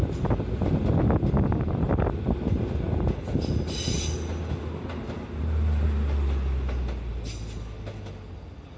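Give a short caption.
Tokyo Metro Marunouchi Line train passing over a short bridge, wheels rumbling and clicking over the rail joints.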